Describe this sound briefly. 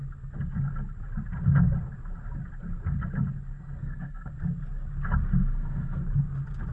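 Water slapping irregularly against the hull of a small fishing boat as it rocks on the chop.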